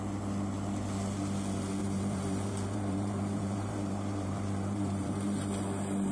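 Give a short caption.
A KBM 3 HP three-phase electric lawn mower running steadily: the motor hums over the whir of the spinning blade.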